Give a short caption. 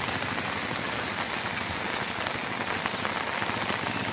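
Heavy rain falling steadily on a flooded road and wet ground: a dense, even hiss with a few sharper taps of single drops.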